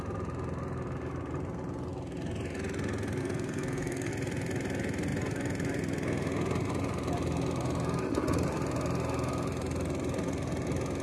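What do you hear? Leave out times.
A boat's engine running steadily, with an even, unchanging hum.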